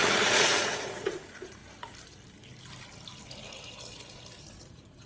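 Water poured into a pressure cooker holding jackfruit pieces: a loud splashing pour that tapers off and stops about one and a half seconds in, followed by a couple of light clicks.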